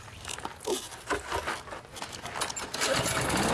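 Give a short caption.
Clicks and knocks of handling.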